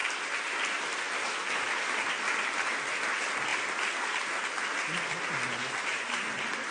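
Large audience applauding steadily at the close of a lecture, a dense sound of many hands clapping at once.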